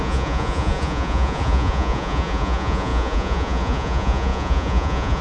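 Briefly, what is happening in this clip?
Low, steady drone of an idling semi-truck engine heard from inside the cab.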